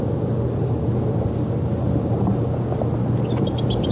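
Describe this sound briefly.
Two-week-old chicks peeping softly in short scattered bursts as they settle down to sleep, over a steady high-pitched whine and a low hum.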